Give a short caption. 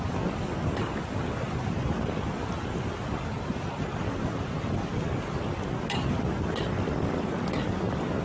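Steady rush of river water over shallow rapids, mixed with wind on the microphone.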